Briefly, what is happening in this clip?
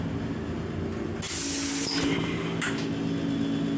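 Steady hum of a Metro-North Comet IV rail car heard in its small restroom.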